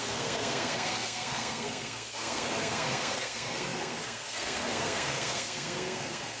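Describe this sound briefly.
Carpet-cleaning extraction wand sucking air and water through the carpet with a steady rushing hiss.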